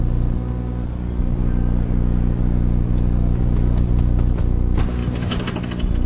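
A steady low hum made of several even tones, with scattered sharp clicks and knocks that cluster in the last second or two.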